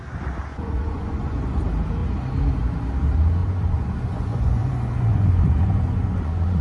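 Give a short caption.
Motor vehicle rumbling, with a low engine hum that shifts in pitch a few times.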